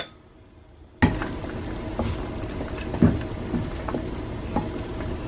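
A glass pot lid clinks twice as it is lifted off. About a second later comes the steady bubbling of black beans at a full boil in the open pot, with a few light knocks of a wooden spoon against the pot as the foam is skimmed.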